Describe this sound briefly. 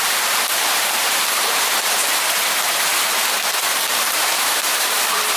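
Steady rain, with many single drops ticking through it.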